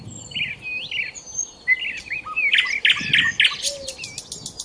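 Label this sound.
songbird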